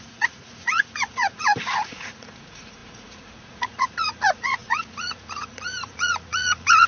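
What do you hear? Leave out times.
Rat Terrier puppies a few weeks old whining and yipping in runs of short, high-pitched cries, with quieter gaps between the runs.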